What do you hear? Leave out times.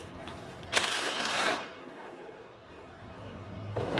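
Paint roller on an extension pole spreading wet gray coating over a trailer's wooden floor.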